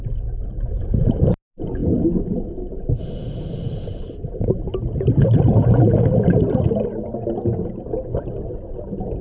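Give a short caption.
Scuba diver breathing underwater through a regulator. Three hissing inhalations through the demand valve alternate with long stretches of exhaled bubbles.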